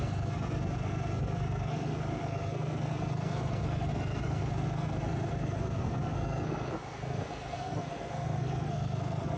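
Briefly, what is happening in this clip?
Small motorcycle engine running steadily under way.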